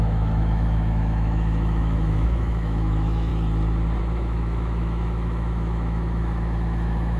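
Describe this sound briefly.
Diesel engine of a 1991 Steinbock Boss RH30 2.5-tonne forklift running as the truck drives around.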